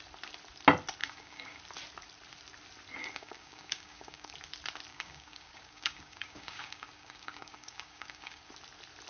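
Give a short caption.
Two eggs frying in a cast iron skillet.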